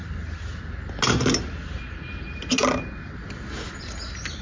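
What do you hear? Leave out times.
Intermittent knocks and clicks of parts and tools being handled in a truck's engine bay while a coolant hose is fitted.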